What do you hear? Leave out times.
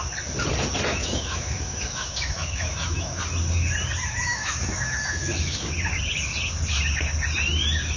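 Ducklings peeping.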